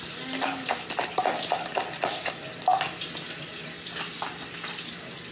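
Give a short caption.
A seasoning shaker shaken hard over a mixing bowl.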